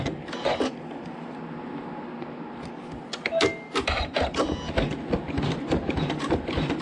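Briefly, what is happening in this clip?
Computerised embroidery machine stitching a satin stitch, its needle running in a fast, even rhythm. It runs in two stretches.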